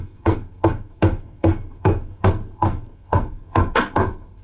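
Steady hammer taps on the timing chain cover of a Reliant 700cc engine, about eleven evenly spaced taps at roughly two and a half a second. The bolts are out and the cover is being tapped to free it from the block.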